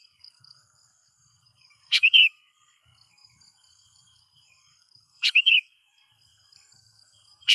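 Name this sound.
bulbul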